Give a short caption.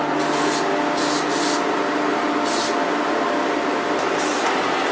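A small table saw's motor running steadily while newspaper wrapping crinkles as clear acrylic rods are unwrapped.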